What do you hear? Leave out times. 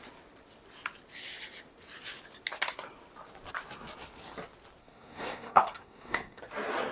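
Paper packet of Jell-O powder being handled, crinkled and torn open, with scattered rustles and a few sharp clicks.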